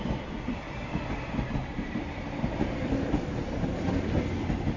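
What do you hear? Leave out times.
A train running on the rails: a steady low rumble with clattering wheels.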